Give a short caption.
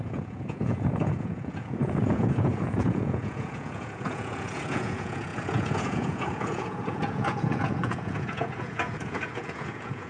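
Sonalika 50 HP diesel tractor running under load while pulling a rotavator through dry soil, the engine and churning blades mixed together. It grows gradually fainter as the tractor moves away.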